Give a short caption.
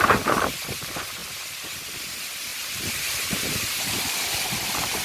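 Strong wind gusting through coconut palms and trees.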